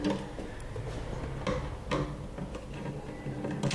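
Screwdriver undoing screws on a copier developer unit's plastic cover: faint scattered clicks and ticks of metal on screw and plastic, with a sharper click near the end.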